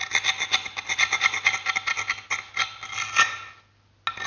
erkrath, neandertal, altes museum, steinzeitwerkstatt - steinzeitwerkstatt - schiefer und feuerstein
klänge in der steinzeitwerkstatt des museums neandertal - hier: beschriftung von schiefer mit feuerstein
soundmap nrw: social ambiences/ listen to the people - in & outdoor nearfield recordings, listen to the people